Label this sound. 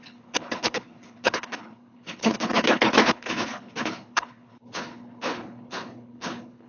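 hammer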